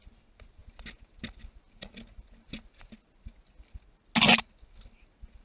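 Mountain bike rattling down a rocky, rooty trail: an irregular string of clicks and knocks from the bike jolting over roots and stones, with one short, loud burst of noise about four and a half seconds in.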